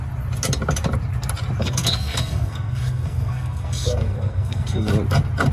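Scattered short knocks and clicks of metal parts as a coilover strut is pushed up into a car's strut tower, over a steady low hum.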